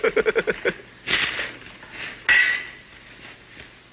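A man laughing heartily, about nine quick "ha" pulses in the first second, then a breathy gasp. About two and a half seconds in comes a single sharp metallic clank with a brief ring.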